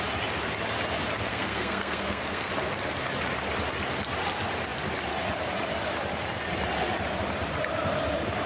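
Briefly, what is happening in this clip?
Football stadium crowd cheering and applauding in a steady roar as the teams walk out.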